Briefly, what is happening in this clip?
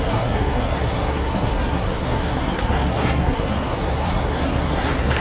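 A large engine running steadily at idle, a deep even rumble.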